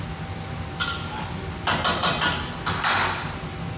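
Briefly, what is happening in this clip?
Pots, pans and utensils clanking in a commercial kitchen: a couple of light clinks.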